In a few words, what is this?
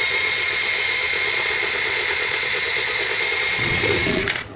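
camera motor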